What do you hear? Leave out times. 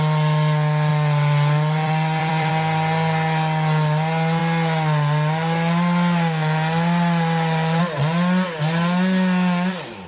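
Two-stroke chainsaw running at full throttle, cutting into a gum (eucalyptus) trunk, its engine note sagging and recovering as the chain bites.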